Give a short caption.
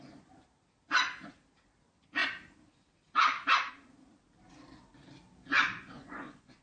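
Puppies barking as they play: about eight short, sharp, high barks in quick bunches, with quieter low sounds between.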